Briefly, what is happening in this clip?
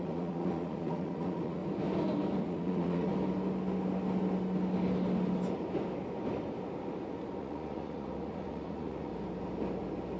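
Vehicle engine and road noise heard from inside the cab while driving, a steady drone.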